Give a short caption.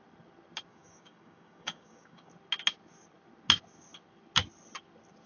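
Scattered light clicks and taps at an irregular pace.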